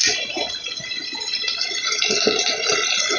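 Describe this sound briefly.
Water splashing and dripping after hand-washing over a steel bowl.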